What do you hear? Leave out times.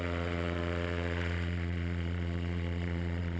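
Paramotor engine and propeller running steadily in flight, with a hiss of wind.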